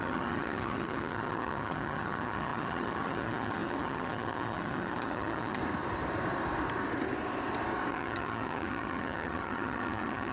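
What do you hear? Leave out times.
O-gauge model train rolling along its track, heard from on board: a steady rumble of wheels on rail with a constant motor whine and a few faint ticks.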